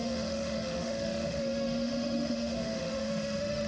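A 5-inch FPV quadcopter's four brushless motors (Brotherhobby 2306 1800kv on 6S) and propellers whining at a nearly steady throttle in flight, over a steady rushing noise.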